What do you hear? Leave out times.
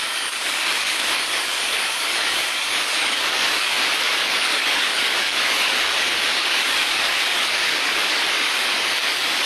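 Oxy-acetylene welding torch, its acetylene from a carbide generator, hissing steadily with a little rise and fall in loudness as the flame melts aluminium filler into a cracked crankcase oil drain bolt hole.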